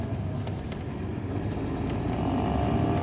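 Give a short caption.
Caterpillar C13 diesel engine of a 2007 MCI D4500CL coach, heard from on board while driving.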